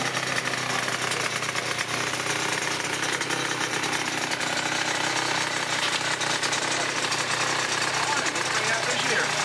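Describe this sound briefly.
A motorcycle engine runs steadily.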